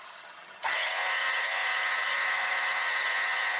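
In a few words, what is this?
oil pump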